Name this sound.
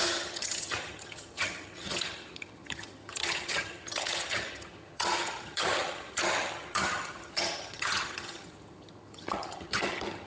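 slime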